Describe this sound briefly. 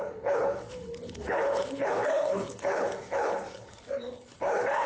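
Dogs barking in a shelter kennel.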